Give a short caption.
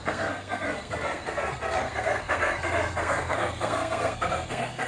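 G-scale model steam locomotive and its freight cars running along the track over a trestle, with a steady rhythmic beat and a low hum underneath.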